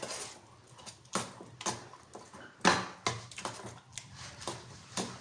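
Steel spoon scraping and clinking against a stainless steel bowl as mashed potato chutney is stirred: irregular knocks and scrapes, the loudest about three seconds in.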